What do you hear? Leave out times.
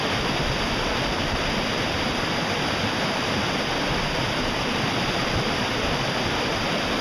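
A waterfall's white water rushing steadily and loudly over rocks.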